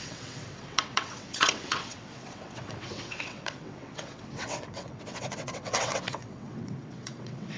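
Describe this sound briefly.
Pen scratching on paper and sheets of paper being handled on a table as documents are signed, with scattered small clicks and taps.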